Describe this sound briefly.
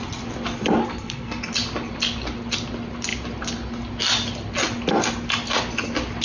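Metal spoon and chopsticks clinking now and then against a stainless steel bowl and pan, with chewing between the clinks. A steady low hum runs underneath.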